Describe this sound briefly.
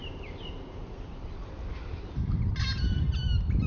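Wild birds chirping and calling.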